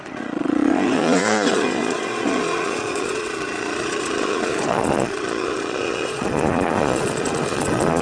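Honda CR125 two-stroke motocross engine revving under the rider. One strong rev climbs and falls about one and a half seconds in, followed by several smaller throttle swells.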